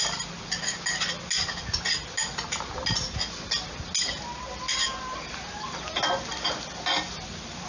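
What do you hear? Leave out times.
A cat eating fish and rice from a ceramic plate.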